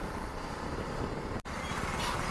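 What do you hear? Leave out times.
Single-cylinder engine of a TVS Apache RR310 running as it is ridden at low speed through traffic, mixed with wind buffeting the microphone.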